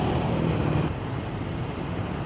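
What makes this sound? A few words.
traffic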